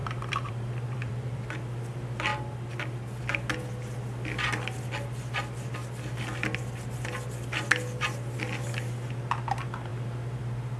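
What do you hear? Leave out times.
Dishes and utensils clinking and knocking in scattered short clicks.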